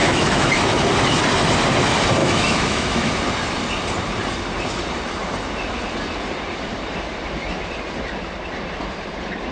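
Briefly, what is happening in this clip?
A General Motors-engined 201 class diesel locomotive hauling a long container freight train through a station at speed. The locomotive's low rumble builds as it approaches.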